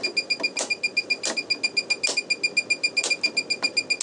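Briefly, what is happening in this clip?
Handheld circuit breaker finder receiver chirping as it is passed over the breakers to find the one carrying the transmitter's signal.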